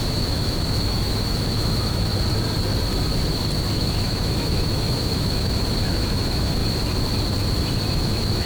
Békés, Hungary - Hometown night ambient
Hometown night ambient
DR-44WL, integrated microphones.
Early night soundscape, birds (phesant and others I don't know), Melolontha melolontha, small frogs(?) lurking around.
Dog barking and passing cars.
The location is approximate due privacy concerns.
Alföld és Észak, Magyarország